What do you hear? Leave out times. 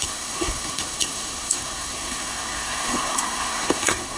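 Small metal engine parts clicking, tapping and knocking as they are handled and fitted onto a shaft in an aluminium motorcycle crankcase.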